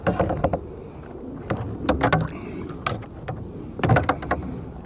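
Irregular knocks and clatter against a kayak hull while a freshly caught bass is handled aboard, in several short clusters over a steady low background noise.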